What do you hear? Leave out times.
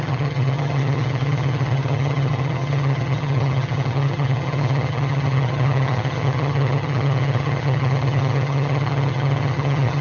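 8mm film projector running: a loud, steady motor hum and mechanical whir that does not change.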